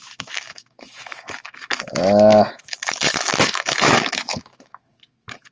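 Foil trading-card pack wrapper crinkling and tearing in a quick run of bursts lasting about a second and a half, starting around the middle, with light rustles of cards being handled before it.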